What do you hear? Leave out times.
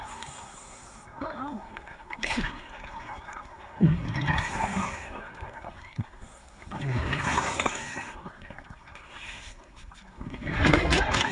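A diver's breathing underwater.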